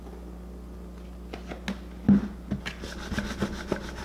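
Lidded plastic batter bowl being handled on a countertop: a couple of light knocks, then a loud thump about two seconds in as it is set down, followed by a fast scraping rattle as it is turned and rocked with the battered onion inside.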